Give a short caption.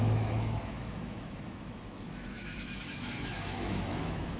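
Electric nail drill running steadily with a low hum, its bit grinding down an acrylic nail.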